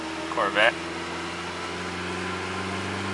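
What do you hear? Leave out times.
Chevrolet Sonic RS 1.4-litre turbocharged four-cylinder accelerating hard from a stop, heard inside the cabin. The engine note climbs in pitch and drops back at each upshift, getting louder as the car picks up speed.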